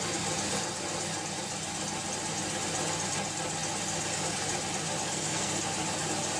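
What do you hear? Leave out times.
Milling machine running steadily, its drill bit boring a hole through a model engine frame into an aluminium carriage.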